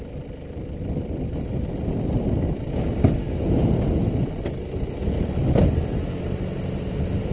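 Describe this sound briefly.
Nissan Navara D22 4WD driving slowly along a dirt track.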